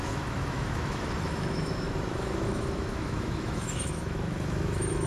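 Steady street traffic of motor scooters and cars passing close by, their engines humming, growing a little louder toward the end.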